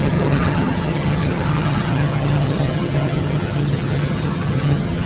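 Steady low rumbling background noise, with a thin high whistle lasting about a second near the start.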